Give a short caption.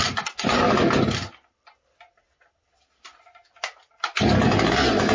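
Husqvarna 572 XP two-stroke chainsaw.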